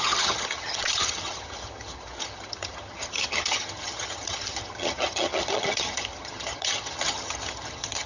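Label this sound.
branches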